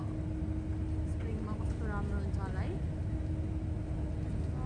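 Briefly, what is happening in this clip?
Steady low drone of a moving bus's engine and road noise heard inside the passenger cabin.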